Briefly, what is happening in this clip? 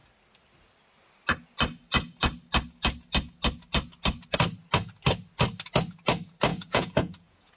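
Hammer blows on a wooden crossbar set against a bamboo-pole wall.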